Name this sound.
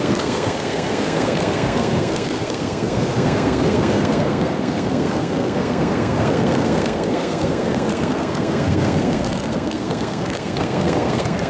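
ocean waves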